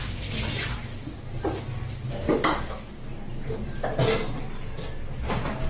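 Kitchen dishes and utensils clinking and knocking, a handful of separate clatters with the loudest near the end, over a low steady hum.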